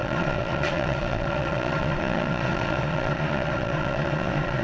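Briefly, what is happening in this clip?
Race car engine running at speed with a steady, unchanging note, heard on board together with road and wind noise.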